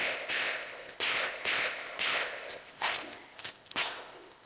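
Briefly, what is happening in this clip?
Rapid handgun fire from a competitor shooting a practical pistol stage: about thirty sharp shots, many in quick pairs, each with a short echo. There are brief pauses as he moves between shooting positions.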